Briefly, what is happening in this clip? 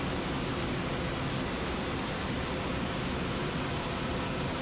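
Steady rushing airflow noise in the cockpit of a Schweizer SGS 2-32 glider in flight, with a faint steady hum beneath it.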